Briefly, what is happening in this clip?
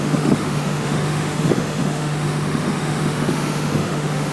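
Pump boat (motorized outrigger bangka) underway, its engine running with a steady, unchanging drone. Water rushes past the hull and wind buffets the microphone.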